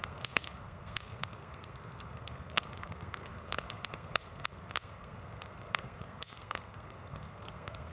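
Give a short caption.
Wood campfire of burning logs crackling, with frequent sharp pops and snaps at irregular intervals over a steady low rush.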